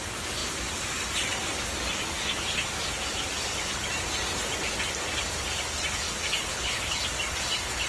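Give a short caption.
Night-time chorus of calling animals: many short, rapid chirping calls repeating throughout over a steady hiss.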